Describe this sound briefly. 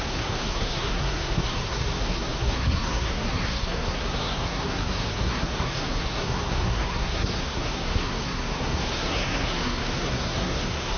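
Steady outdoor park ambience: a constant wash of noise with a low rumble underneath, and a few short, faint bird chirps now and then.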